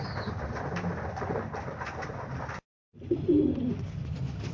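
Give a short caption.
Domestic pigeons cooing in a loft over a steady background hiss.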